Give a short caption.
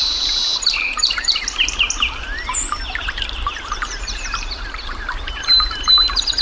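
Birdsong: several birds chirping, trilling and whistling.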